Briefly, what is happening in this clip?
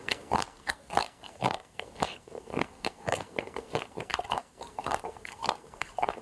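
Close-miked crunching bites and chewing of an Okdongja milk caramel ice cream bar: many quick, irregular crunches.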